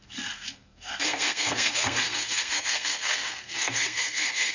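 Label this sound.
scrubbing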